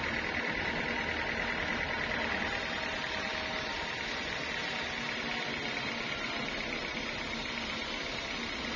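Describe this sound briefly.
Log band sawmill running, its blade sawing through a teak log: a steady machine noise with a high hum.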